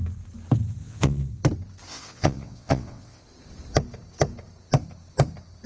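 Claw hammer driving nails into new plywood roof decking: about a dozen sharp blows, roughly two a second, in short runs with brief pauses between nails.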